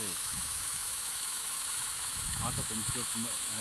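Paddle wheel of a solar-powered pond aerator churning the water: a steady splashing hiss of spray.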